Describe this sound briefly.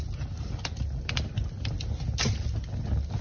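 Wood fire crackling in a fireplace: scattered sharp pops over a steady low rumble.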